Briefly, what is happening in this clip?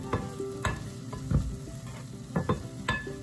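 Onions, garlic and bacon bits sizzling in a nonstick frying pan as a spatula stirs them, with sharp clacks of the spatula against the pan. The clacks come in a quick flurry late on.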